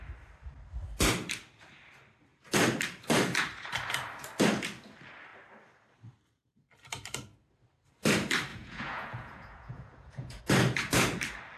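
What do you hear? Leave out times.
.22 LR rimfire shots from several shooters on the firing line, about a dozen sharp cracks at irregular spacing, each with a short echoing tail.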